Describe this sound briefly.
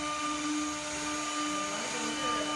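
Double-spindle CNC router running, its spindle motors giving a steady, even whine made of several fixed tones over a motor hiss.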